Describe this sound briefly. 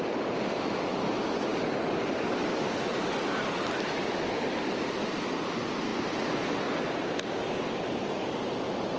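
Ocean surf breaking and washing up a sandy beach in shallow foam, a steady rush of water.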